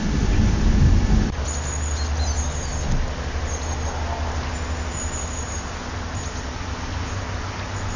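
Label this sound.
steam locomotive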